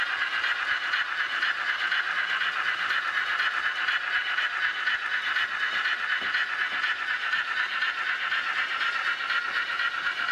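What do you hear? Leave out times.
Model trains running on a layout: a steady whine from the locomotive motors with a light rattle of wheels on the track.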